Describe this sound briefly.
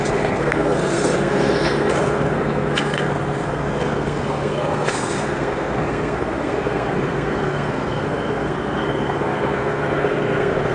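Steady low drone of distant diesel engines, with a faint high whine over it, and a couple of sharp clicks.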